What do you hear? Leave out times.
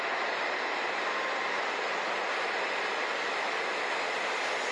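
H5 series Shinkansen train running past along the platform: a loud, steady noise that holds even throughout.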